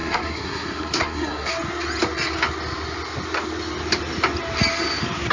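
Caterpillar 313D excavator's diesel engine running steadily under load while its sub-soil plow works through root-strewn soil, with irregular sharp cracks and clanks spread through.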